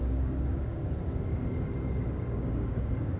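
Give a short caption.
Steady low rumble of a car driving along a road: engine and tyre noise.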